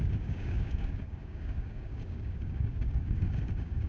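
Wind buffeting the action camera's microphone, a low, uneven rumble with some hiss that is stronger in the first second or so.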